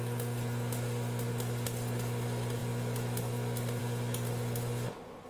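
Stick-welding arc from an old Marquette 180 special AC buzz box welder set at 110 amps, welding cast iron: a steady electrical buzz with crackle that runs for about five seconds and stops as the arc is broken.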